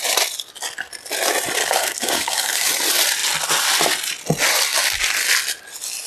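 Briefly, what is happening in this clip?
Clear plastic shrink wrap being torn and peeled off a cardboard box.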